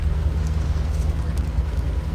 berlin, lohmühlenufer: abfallbehälter - the city, the country & me: wastebasket
rain drops falling down on the waste beside a wastebasket
the city, the country & me: june 14, 2008